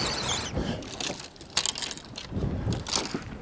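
Scattered knocks and clicks on a bass boat at irregular moments, over wind and lapping water, while a fish is fought on rod and reel.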